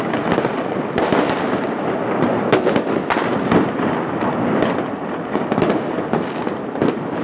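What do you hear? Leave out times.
Many fireworks going off at once across a city, a dense, unbroken barrage of overlapping bangs and crackles with no pause.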